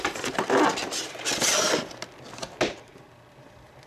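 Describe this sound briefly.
Crinkling and rustling of a trading card collection box's plastic and cardboard packaging as it is handled.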